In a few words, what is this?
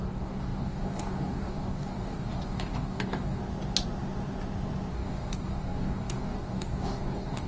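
computer mouse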